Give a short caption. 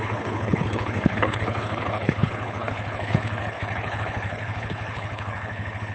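ATV engine running under way on a dirt trail, its pitch rising and falling.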